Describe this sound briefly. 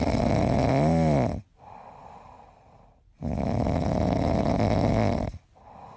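A sleeping grey cat snoring.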